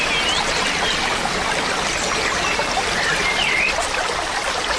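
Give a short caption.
Steady rush of falling and flowing water.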